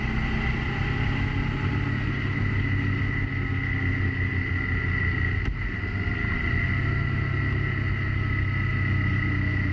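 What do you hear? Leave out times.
Motorcycle engine running steadily while riding.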